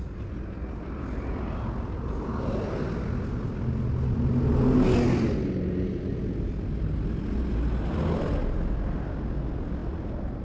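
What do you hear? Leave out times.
Street traffic going by: a steady low rumble, with vehicles passing.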